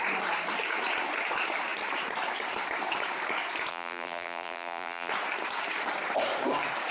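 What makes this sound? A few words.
applause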